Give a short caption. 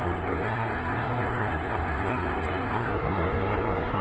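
LE-9 liquid-hydrogen/liquid-oxygen rocket engine firing on the test stand in a static firing test: a loud, steady, unbroken engine noise with no change in pitch or level.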